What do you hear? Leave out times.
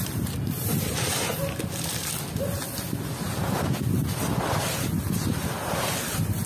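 Hands squeezing and crumbling wet, gritty mud in a bucket of water: irregular squelches, splashes and grainy crunches as crumbs drop into the water.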